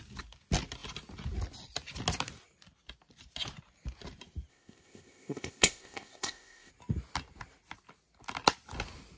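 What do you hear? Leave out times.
A plastic DVD keep case being handled and opened by hand, with scattered sharp clicks, snaps and rattles of plastic as the disc is taken out.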